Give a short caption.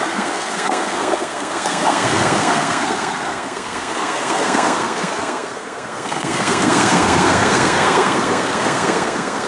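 Small sea waves breaking and washing up onto a sandy beach.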